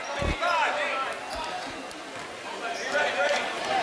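A basketball being dribbled on a hardwood gym floor: a low thud about half a second in and a fainter one about a second later, under the faint chatter of a gym crowd.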